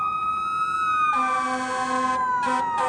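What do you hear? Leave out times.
Fire apparatus sirens, including a Federal Q2B mechanical siren, wailing up and down and growing louder as the ladder truck approaches.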